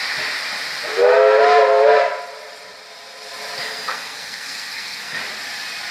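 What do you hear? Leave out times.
USATC S160 2-8-0 steam locomotive standing with steam hissing steadily.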